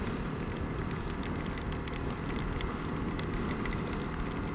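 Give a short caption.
Bajaj Pulsar NS200 motorcycle ridden at road speed in heavy rain: a steady, loud mix of wind rush, engine and tyres hissing through water on a wet road.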